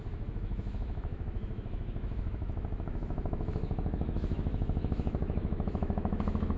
Taipei EXPO Park, Zhongshan District - Walking through the Park
Walking through the Park, Helicopter flight traveling through, Traffic Sound, Binaural recordings, Zoom H4n + Soundman OKM II